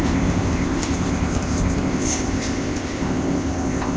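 2019 Isuzu Erga city bus under way: its four-cylinder turbo diesel running steadily with road noise and a strong low hum, a faint whine above it and a few light rattling ticks.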